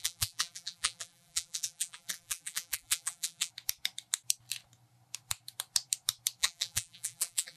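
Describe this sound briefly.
Small plastic building bricks clicking and snapping together as they are pressed on by hand, in quick runs of sharp clicks broken by short pauses.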